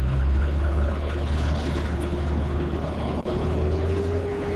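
Motor vehicle engine running: a steady low rumble with a drone that rises slowly in pitch.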